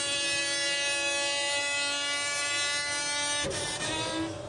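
Battery-powered electric hydraulic pump salvaged from a forklift, running under load as a steady whine while it drives the hook-lift arm to pull a roll-off bin onto the truck. The whine cuts off suddenly about three and a half seconds in.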